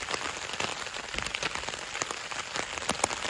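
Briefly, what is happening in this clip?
Rain falling on tent fabric, heard from inside the tent: a steady even wash with many small, irregular drop ticks.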